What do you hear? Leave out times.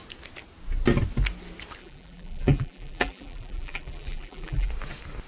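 A few sharp taps with dull low thuds under them, spread out irregularly with lighter clicks between, from cats' paws shifting on a glass panel.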